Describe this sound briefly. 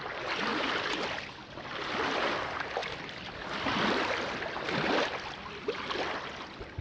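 Small waves lapping on a shingle beach.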